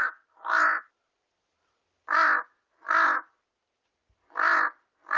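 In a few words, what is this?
crow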